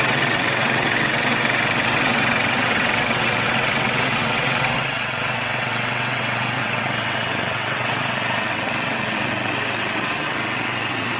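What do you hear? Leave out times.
Engine of a MARKO walk-behind tiller running steadily, driving a belt-driven snow blower attachment that is throwing snow.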